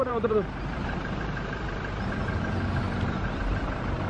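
Toyota Innova MPV's engine running at low revs with a steady low rumble as the vehicle crawls slowly down a steep gravel track.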